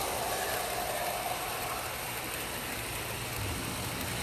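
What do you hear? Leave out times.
Lionel model freight train rolling past on tubular steel three-rail O-gauge track: a steady rumble and clatter of wheels on the rails.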